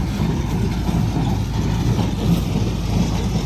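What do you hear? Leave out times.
Hay baler and bale wagon working in the field behind a tractor: a steady engine rumble with repeated clattering knocks from the machinery as bales are pushed up the wagon's chute.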